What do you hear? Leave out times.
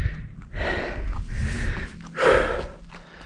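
A hiker breathing hard.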